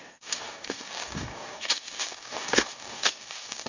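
Footsteps of a backpacker walking on a forest trail strewn with dry leaves: irregular steps with sharp crackles.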